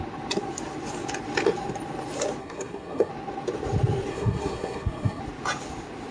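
Model kit box and packaging being handled: scattered light clicks and taps, one sharper click about one and a half seconds in and a few soft thumps around the middle, over a faint steady hum.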